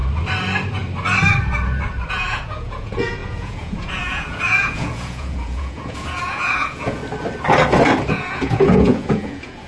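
Chickens clucking in short repeated calls, with a couple of louder knocks near the end.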